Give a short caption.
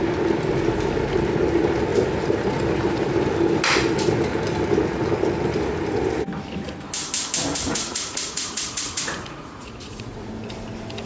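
Electric glass kettle at a rolling boil.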